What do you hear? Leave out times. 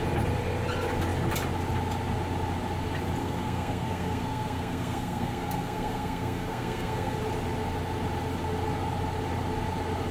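Running sound inside a 189 series electric train's motor car at steady speed. Wheels rumble on the rail, with the steady hum and whine of its MT54 traction motors and gearing.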